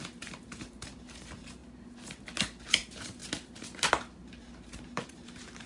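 Oracle cards being handled and shuffled: a run of crisp clicks and papery rustles, loudest in a few sharp snaps in the middle, over a faint steady hum.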